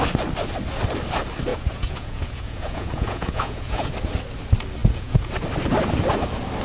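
Close-up scratching and rustling of black fuzzy fabric rubbed and squeezed by hand against the microphone, full of small crackles, with three low thumps in quick succession a little after four and a half seconds in.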